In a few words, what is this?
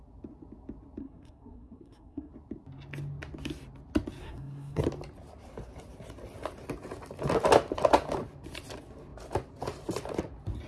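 paper bag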